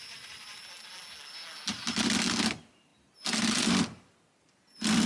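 Cordless impact driver driving screws into the wooden roof trim overhead: a steady motor whir for about two seconds, then three short bursts of rapid hammering about a second and a half apart.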